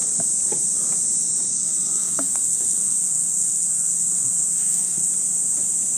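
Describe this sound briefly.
Steady, high-pitched chorus of insects buzzing without a break.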